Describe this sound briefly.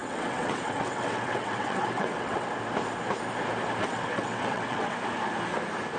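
Virgin Class 390 Pendolino electric train running along the platform with a steady rumble and hum, and scattered clicks from the wheels.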